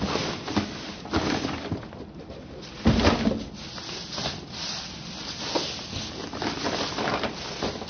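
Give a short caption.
Rustling and clattering of objects being handled, with scattered knocks.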